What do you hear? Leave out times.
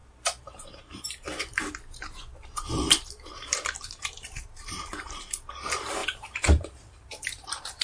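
Wet chewing and lip smacking of fufu and vegetable soup eaten by hand, with many irregular sharp mouth clicks spread throughout.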